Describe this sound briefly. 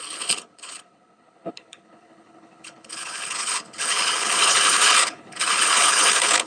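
A turning tool cutting a spinning wood blank on a lathe.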